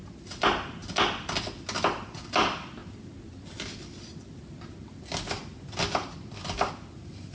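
Kitchen knife chopping on a cutting board: about five sharp cuts half a second apart, then a few fainter cuts more widely spaced.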